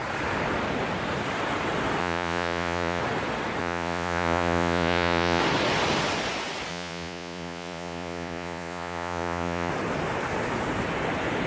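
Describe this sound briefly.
Sea surf washing over a rocky shore.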